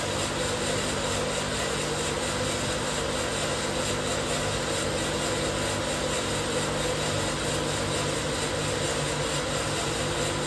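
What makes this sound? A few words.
coffee roaster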